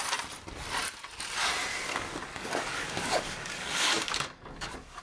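Storm door latch handle clicking and the door being worked, with scraping and rustling and a few sharp clicks. The noise is loudest just after four seconds in, then drops off sharply.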